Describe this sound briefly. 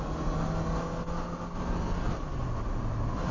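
Honda CBR650R's inline-four engine running at a steady cruise under heavy wind noise.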